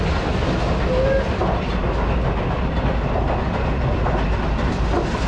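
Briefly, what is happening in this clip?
Water-wheel-driven grain mill running, with a steady rumble and clatter from its belts, pulleys and line shafts and water falling off the wheel.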